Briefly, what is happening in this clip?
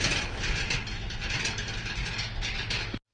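A row of brass prayer wheels spun by hand in passing, their wheels and spindles rattling and clicking continuously.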